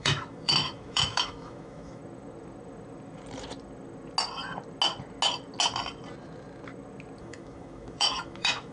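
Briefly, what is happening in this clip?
Metal spoon clinking and scraping against a ceramic bowl in quick runs of taps as oatmeal is scooped out.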